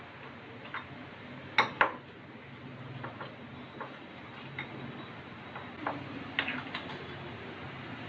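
Metal spoon clinking and scraping against a bowl while mixing keto atta dough: irregular clicks, the loudest a close pair about two seconds in, with a faint steady hum underneath.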